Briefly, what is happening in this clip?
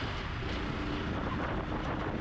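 Honda Super Cub C125's single-cylinder four-stroke engine and exhaust running under way.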